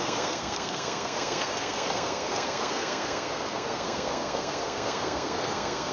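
Ocean surf washing over shoreline rocks: a loud, steady rushing of water.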